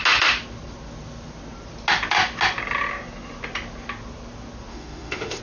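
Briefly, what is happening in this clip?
Light metallic clinks of brass 338 Lapua cartridge cases being handled at a reloading press.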